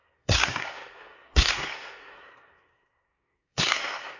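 Three shots from a Remington Nylon 66 semi-automatic .22 LR rifle, the first two about a second apart and the third about two seconds later, each sharp crack followed by a fading echo.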